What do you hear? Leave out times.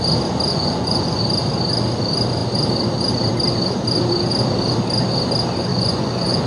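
Night forest ambience in a film sound mix: crickets chirping in a steady, even run of short high chirps over a faint low hum.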